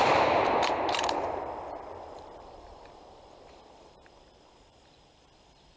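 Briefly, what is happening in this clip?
A single scoped hunting rifle shot, fired at a roe deer doe that shows she is hit.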